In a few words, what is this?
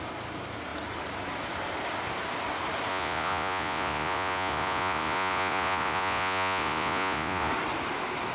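vehicle engine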